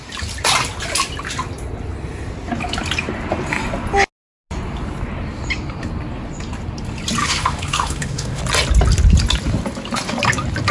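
Water dripping and splashing lightly in a children's inflatable paddling pool, heard as scattered drops and small splashes. The sound cuts out completely for a moment about three and a half seconds in.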